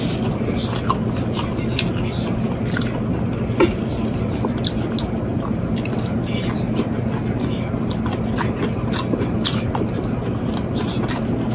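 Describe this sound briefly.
Close-miked chewing of broccoli.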